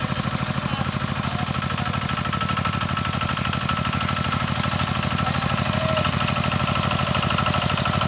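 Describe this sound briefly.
Two-wheel hand tractor's engine running steadily while it pulls a harrow.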